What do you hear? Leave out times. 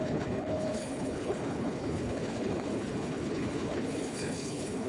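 Autorack freight cars rolling past close by: a steady, loud rumble of steel wheels on rail, with brief wheel squeals coming and going.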